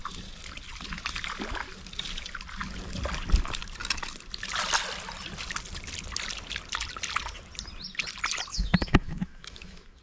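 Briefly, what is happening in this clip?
Creek water trickling and sloshing.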